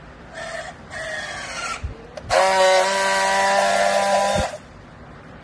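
Battery-powered handheld strapping tool on plastic strap: two short motor runs about half a second in as it tensions the strap, then a louder steady whine for about two seconds as it friction-welds the strap, cutting off suddenly.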